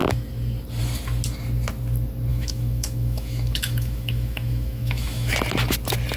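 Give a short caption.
A steady low hum with a few isolated clicks.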